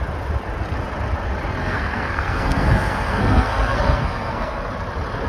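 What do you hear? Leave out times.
Steady noise of travelling along a city street, strongest in the low end.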